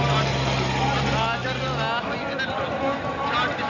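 Crowd voices over a steady low engine drone that cuts off abruptly about two seconds in.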